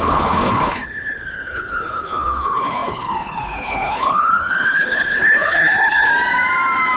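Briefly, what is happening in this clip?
Boston Fire Engine 10's mechanical siren wailing.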